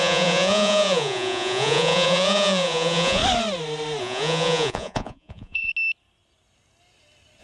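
Small FPV quadcopter's electric motors whining, the pitch rising and falling with the throttle, then cutting out about five seconds in with a few knocks as the drone sets down. A short high beep follows about a second later.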